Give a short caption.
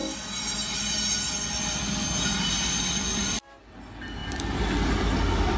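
Diesel freight locomotives passing close by in several short clips joined by abrupt cuts.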